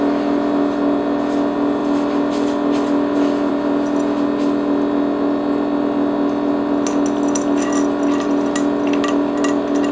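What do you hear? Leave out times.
Refrigerator humming steadily, with scattered bursts of small clicks and crunches as two cats eat dry treats from their bowls.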